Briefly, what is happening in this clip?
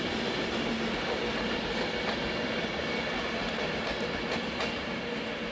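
Class 390 Pendolino electric train passing at speed close by: a loud, steady rush of wheels on rail.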